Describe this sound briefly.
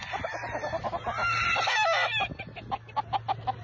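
Roosters crowing over and over, with clucking between the crows.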